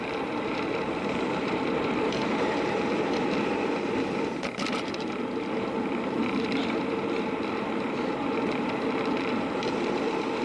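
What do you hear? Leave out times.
A bicycle coasting downhill.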